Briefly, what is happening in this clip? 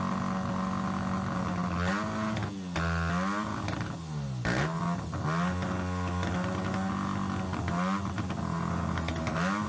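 A Norton café-racer motorcycle's engine running at idle and repeatedly blipped on the throttle. Each rev rises and falls in pitch, about a dozen times, with the steady idle between.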